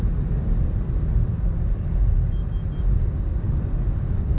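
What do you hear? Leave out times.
Inside the cabin of a 2018 Mitsubishi Pajero Sport driving fast on a highway: a steady low rumble of tyres, wind and engine drone.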